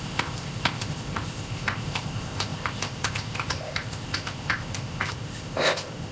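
Irregular light ticks and scratches, about three or four a second, from a small wooden axe-handle wedge being hand-sanded with sandpaper, over a steady low hum. Near the end comes one louder, short scrape or knock as the wedge is set into the kerf in the top of the handle.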